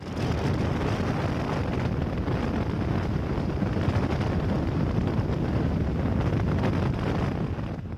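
Wind rushing over the microphone of a camera held out of a moving car's window, mixed with road noise. The rush is steady, cuts in just after the start and fades away near the end.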